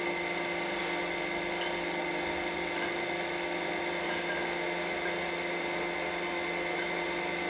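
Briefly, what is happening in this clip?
Hydraulic press's pump motor running steadily, a constant machine hum with a high whine on top, and a few light clicks of a cast-iron bench vise being handled on the platen.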